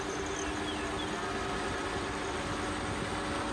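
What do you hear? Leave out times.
Pickup truck towing an Imagine travel trailer along a wet road: steady tyre and road noise with a low engine hum.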